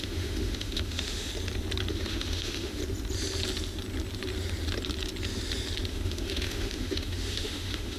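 Steady low rumble of wind and tyre noise from a moving ride, likely a bicycle, along a rough, wet paved road, with scattered crackling ticks throughout.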